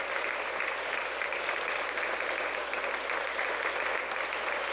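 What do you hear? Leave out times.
Large audience applauding.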